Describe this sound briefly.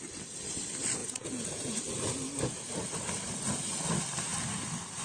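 Dry corn stalks and husks rustling and crackling.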